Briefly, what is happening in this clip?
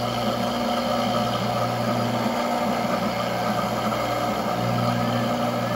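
Dyna Myte 2800 CNC milling machine cutting aluminium with an end mill.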